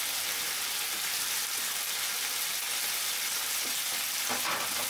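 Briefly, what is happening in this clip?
Pork belly, okra and onion sizzling in a frying pan, a steady frying hiss.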